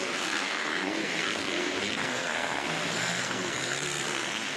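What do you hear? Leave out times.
Several motocross dirt bike engines revving up and falling back as the bikes ride past, overlapping one another.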